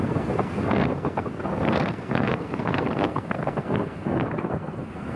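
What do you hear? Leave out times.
Wind rushing over the microphone and road traffic noise while travelling in a moving vehicle, rising and falling in gusts.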